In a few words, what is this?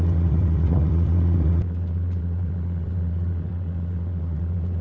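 boat machinery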